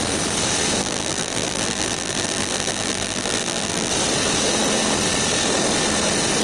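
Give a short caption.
A radio-controlled model aircraft in flight, heard through its onboard camera: a steady motor and rotor roar mixed with wind rush and a faint high whine.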